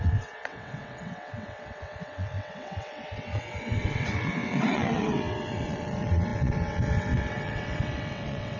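Small Tamiya electric motor of a toy foam tugboat running steadily with a thin buzzing whine, over gusts of wind on the microphone.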